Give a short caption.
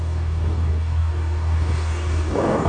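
McLaren 720S twin-turbo V8 idling.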